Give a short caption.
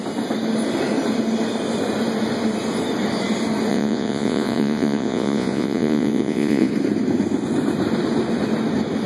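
CSX intermodal freight train's well cars, loaded with trailers and containers, rolling steadily past: the continuous run of steel wheels on rail.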